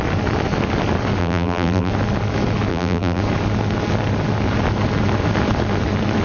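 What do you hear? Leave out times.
DJI Phantom 2 quadcopter's motors and propellers humming at a steady, unchanging pitch, heard from the GoPro mounted on the drone, with wind buffeting the microphone.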